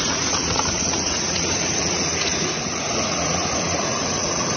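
Cicada chorus, a steady high buzz, under a continuous close rustle of flax leaves and undergrowth brushing past as someone pushes through dense bush.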